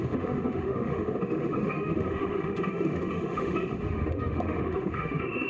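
Steady, muffled underwater rumble picked up through a waterproof camera housing, with the bubbling of scuba divers' regulator exhaust.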